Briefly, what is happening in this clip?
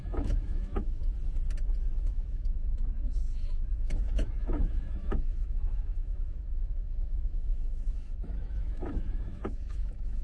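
Steady low rumble of a car's engine and tyres on a wet road, heard from inside the cabin.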